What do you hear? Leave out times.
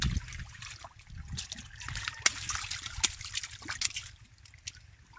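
Hands sloshing and splashing in shallow muddy water while groping for fish, in irregular bursts throughout.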